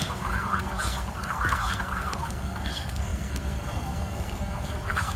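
Jump rope slapping a concrete ramp during skipping, a few sharp irregular slaps over a steady outdoor rumble.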